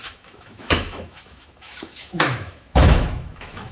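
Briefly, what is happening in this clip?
Honda Civic hatchback's door and rear hatch being worked.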